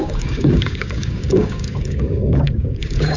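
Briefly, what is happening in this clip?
Baitcasting reel being cranked, with fine clicking from its gears, over a steady low rush of wind and water against a small wooden boat. A few short creaks come through.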